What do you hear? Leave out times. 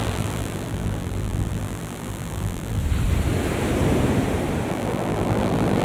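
Atlantic surf breaking and washing up a sandy beach, a steady rush of water that swells and ebbs with each wave.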